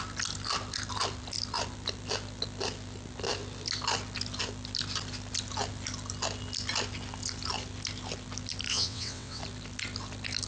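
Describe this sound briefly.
A person eating close to the microphone: steady chewing with many sharp, irregular crunches of crisp food.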